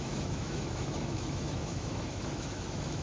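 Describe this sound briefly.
Truck-mounted crane's diesel truck engine running steadily at a low, even pitch, powering the crane while it holds a load.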